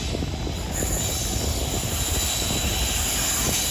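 A GBRf Class 66 diesel locomotive, with an EMD two-stroke V12 engine, approaches at the head of an intermodal container train, making a steady low rumble. A thin, steady high hiss joins about a second in.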